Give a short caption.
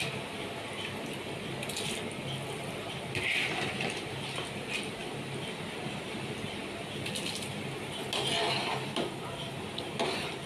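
Salted water with whole spices boiling in an aluminium pot, ready for the rice, with a few short knocks and clinks of a utensil against the pot.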